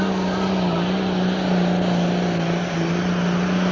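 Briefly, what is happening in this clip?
John Deere pulling tractor's engine running flat out as it drags the weight sled down the track.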